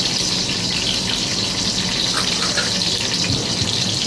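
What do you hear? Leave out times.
Whole spices (peppercorns, star anise, cardamom, cinnamon and cloves) sizzling steadily in hot melted ghee, with faint scattered crackles.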